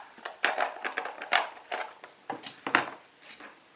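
Small plastic and metal sewing-machine accessories clicking and clattering as they are taken out of a plastic accessory box and set down on a wooden table: a quick run of light knocks and taps.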